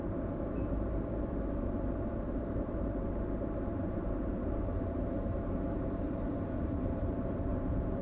Poznan, Sobieskiego housing complex - steam vent
(binaural recording) standing on a corner of a service complex. hard to the left a sound of a steam vent. the hum of the vent is cut of on the right side as I stood right on the corner of the building, half of my head exposed to the vent, half not. behind a wall is a dry cleaning service. on the right side you can hear gentle crackles of the wall being shaken by the cleaning machines. (roland r-07 + luhd PM-01 bins)
wielkopolskie, Polska